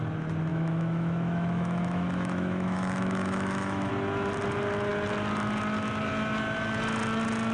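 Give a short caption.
Race car's engine heard from inside its stripped, caged cockpit while lapping a circuit under load.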